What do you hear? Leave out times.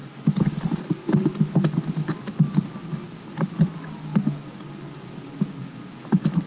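Computer keyboard typing.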